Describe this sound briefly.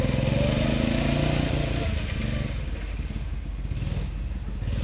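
Small single-cylinder Harbor Freight 79cc (2.5 hp) go-kart engine, its governor removed, running as the kart drives laps.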